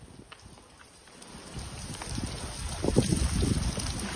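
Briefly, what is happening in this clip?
A large woodpile fire burning, with a few sharp pops and crackles.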